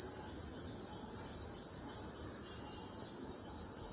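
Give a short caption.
A chorus of insects calling in the forest.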